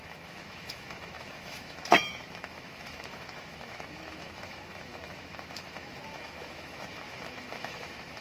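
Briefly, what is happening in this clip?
Steady hiss of rain falling, with a few sharp clicks.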